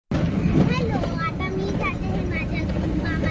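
Steady engine and road rumble inside a moving bus, with indistinct voices over it. It starts suddenly after a moment of silence at the start.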